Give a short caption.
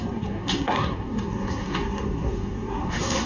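Close-miked chewing and biting of braised pork ribs eaten by hand.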